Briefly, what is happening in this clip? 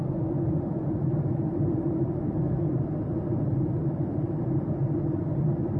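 Steady low drone of cabin noise inside a Boeing 737-800 airliner: the hum of its CFM56 engines and the rush of air around the fuselage, even throughout.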